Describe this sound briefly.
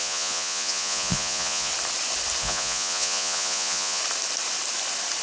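Ciuriș dough pastries deep-frying in a pan of hot oil: a steady sizzling hiss with a few faint pops.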